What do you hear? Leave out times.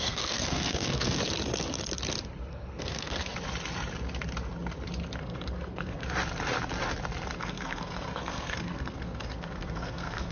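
Handling sounds: packaging crinkling and rustling, with scattered clicks and knocks.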